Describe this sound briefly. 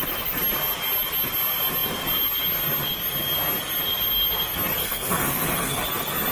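Wren 54 model jet turbine running with a loud high-pitched whine. The pitch climbs as the throttle is raised in steps during its throttle-learning run with the ECU.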